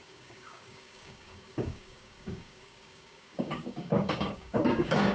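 Kitchen utensils clattering on a counter as a knife and wooden chopping board are picked up and handled: a single knock about two seconds in, then a quick run of knocks and clatter near the end, the loudest just before it stops, over a faint steady hum.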